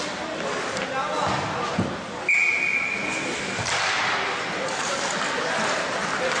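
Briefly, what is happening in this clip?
Sounds of an ice hockey game in an indoor rink: scattered voices of spectators and players over a steady din, with repeated thuds and slams of the puck, sticks and players against the boards.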